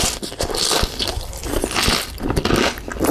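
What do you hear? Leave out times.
Close-miked eating of crispy boneless Korean fried chicken with shredded raw green onion.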